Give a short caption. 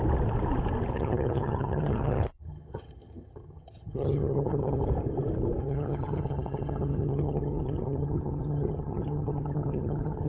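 Underwater sound of a diver's breathing gear.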